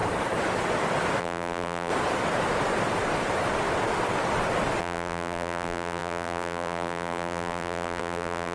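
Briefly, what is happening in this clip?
Mountain river rushing and splashing over rocks in small waterfalls, a steady even rush of water.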